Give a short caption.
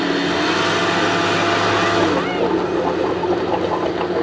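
Outboard motor on a small wooden race boat running steadily at low speed.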